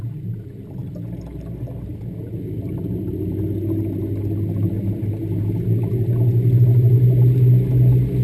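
Twin outboard motors running and throttling up, with water rushing around the hull. The sound grows steadily louder as the boat gets under way.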